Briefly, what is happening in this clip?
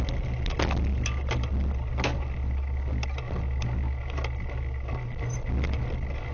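Loud, steady low rumble of wind and ride vibration on an action camera mounted on a racing cyclocross bike. Scattered rattles and knocks come through as the bike runs over rough grass and dirt.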